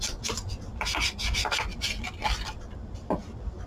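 Ink blending tool scrubbed and dabbed against paper in a string of short, uneven strokes, inking the page edges.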